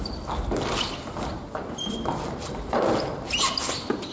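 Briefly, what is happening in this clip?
Badminton doubles rally on a wooden gym floor.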